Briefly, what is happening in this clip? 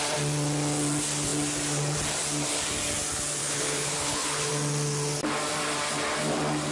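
Industrial high-pressure washer (250 bar, 7.5 HP) spraying a jet of water onto a truck: a loud, continuous hiss over a steady machine drone that grows stronger at times.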